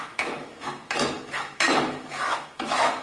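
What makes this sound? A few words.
spatula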